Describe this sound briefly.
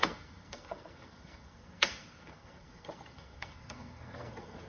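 Plastic trim clips on the car's upper grille cover snapping and clicking as they are worked loose by hand. There are about eight sharp clicks at uneven intervals.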